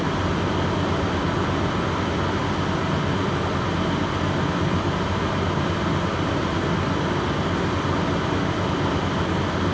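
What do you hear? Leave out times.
Boat's engine running with a steady, unbroken drone.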